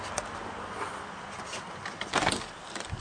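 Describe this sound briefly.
A house door being handled and opened.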